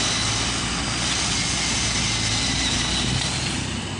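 Small electric drive motors and gearing of a homemade RC tractor running steadily under load as it pushes dirt with its front blade, with a low hum and a faint high whine. A single sharp click about three and a half seconds in.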